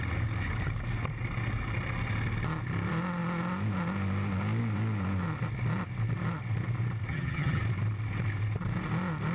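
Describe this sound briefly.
ATV engine running loud and close under riding load.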